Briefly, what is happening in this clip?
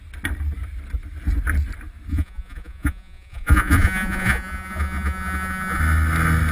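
Racing kart's two-stroke engine heard from an onboard camera.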